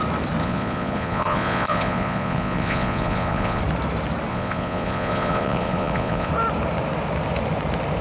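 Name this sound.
goose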